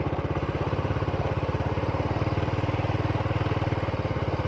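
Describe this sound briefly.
Motorcycle engine running steadily while riding.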